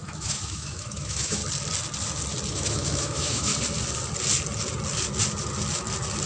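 Clear plastic sleeves on fishing rod sections crinkling and rustling as they are handled, in a run of irregular crackles. A steady low rumble sits underneath.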